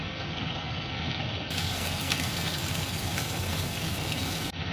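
Broccoli and battered fish fillet sizzling steadily in a hot nonstick frying pan while a spatula stirs them, with a few faint scrapes and clicks of the spatula.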